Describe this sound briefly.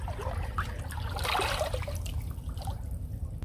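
Shallow river water trickling and lapping as arms move about under the surface.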